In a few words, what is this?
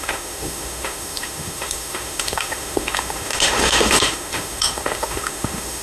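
chopsticks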